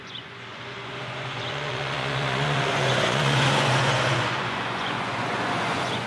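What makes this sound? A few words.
motor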